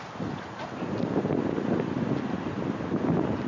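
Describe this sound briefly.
Wind buffeting the microphone.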